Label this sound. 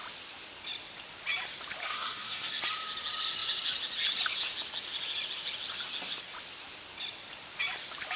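rainforest ambience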